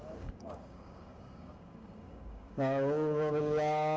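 A man's voice starts a loud chanted recitation about three seconds in, in long held notes, after a stretch of low background noise.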